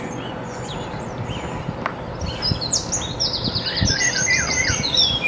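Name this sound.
birds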